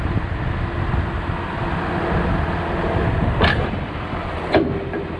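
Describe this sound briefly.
John Deere 710D backhoe's diesel engine running steadily while the backhoe boom is worked from the seat, with four sharp knocks spread through it.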